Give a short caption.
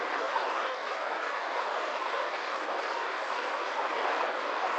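Shallow stream running over rocks and pebbles: a steady water sound.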